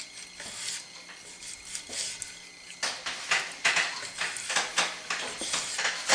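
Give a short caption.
A knife cutting raw pork shoulder into small chunks, the blade knocking on a wooden cutting board. The strikes come in two quick runs with pauses and a few single knocks between.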